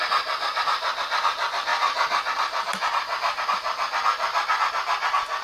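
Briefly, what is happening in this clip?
Model railway locomotive's DCC sound decoder playing steady, rapid steam-engine chuffing through its small onboard speaker as the model runs, with a few faint clicks.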